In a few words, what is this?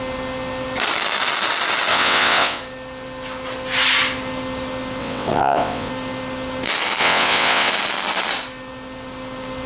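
MIG welder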